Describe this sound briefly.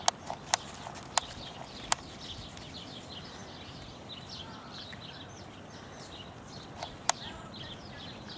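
Horse's hoofbeats on arena sand as it is ridden.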